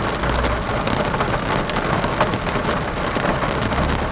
Soundscapes > Nature
Light Autumn Rain on the Car Windscreen Front Glass #002
The sound of the rain on the windscreen front glass of my car
nature, raining, water, weather, glass, field-recording, window, car, autumn, rain, windshield, windscreen